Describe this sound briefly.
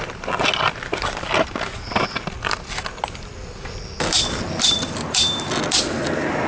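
Metal hooks and rack parts clinking and knocking as a camping hanger rack is put together.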